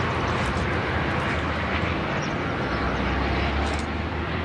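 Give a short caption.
MBTA commuter train led by a GP40-MC diesel locomotive rolling past and away: a steady low engine drone under the rumble of coach wheels on the rails.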